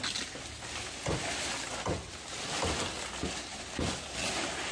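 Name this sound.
knocks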